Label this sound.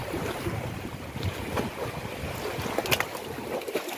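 wind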